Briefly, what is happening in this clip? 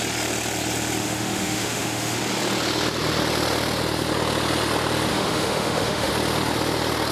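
Propeller-driven model tow plane's two-cylinder boxer engine running steadily at a loud, even pitch, with the propeller's whirr.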